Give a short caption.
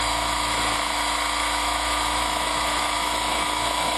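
T-Rex 550 RC helicopter's electric motor, gears and rotor whining steadily, heard from on board.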